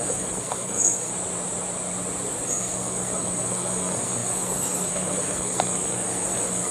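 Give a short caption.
Steady high-pitched drone of an insect chorus, crickets or the like, with a low steady hum underneath.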